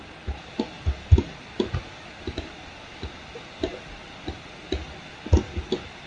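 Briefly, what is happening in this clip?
Computer mouse button clicks, irregular and often in quick pairs, from dragging sculpt strokes, over faint room hiss.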